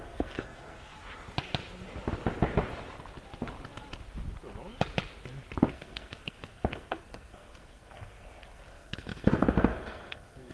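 Paintball markers firing irregular single shots and short strings of sharp pops, with a louder burst of noise about nine and a half seconds in.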